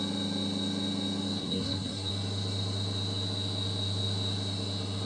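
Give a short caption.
Electric motor and pump of a Coriolis-force demonstration model running steadily, with a low hum and a high whine, as it drives the rotating disc and its liquid jets.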